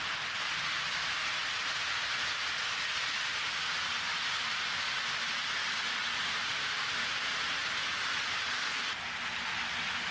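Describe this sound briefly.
HO scale model freight train rolling along sectional track: a steady rushing hiss of its wheels on the rails.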